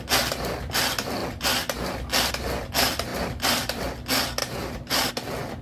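Tupperware pull-cord chopper worked over and over, about three pulls every two seconds, each pull a short noisy burst of the blades churning through frozen strawberries as they are blended into ice cream.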